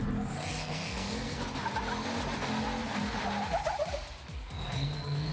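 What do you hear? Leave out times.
Turbocharged LS V8 of a Chevy Silverado prerunner revving hard, its pitch rising and falling again and again with throttle and shifts, under tyre squeal from the truck sliding.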